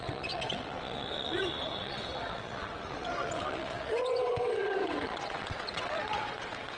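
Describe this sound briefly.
Live basketball game sound in a gym: a ball dribbling and bouncing on the hardwood court in quick sharp knocks, with indistinct voices of players and spectators and an echoing large hall.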